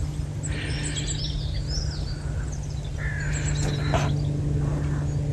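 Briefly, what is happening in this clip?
Outdoor ambience: several small birds giving short scattered chirps and calls over a steady low hum.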